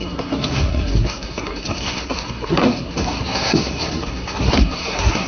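A cat munching chunks of wet cat food from a glass bowl: irregular wet chewing clicks and smacks, with a few heavier low bites about a half, two and a half and four and a half seconds in.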